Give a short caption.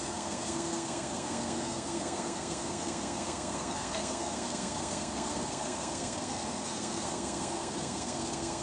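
Tractor-powered threshing machine running steadily under load, driven by a Kubota MU4501 diesel tractor, as dried red gram (pigeon pea) plants are fed into its drum. The sound is a loud, even mechanical drone with a steady hum.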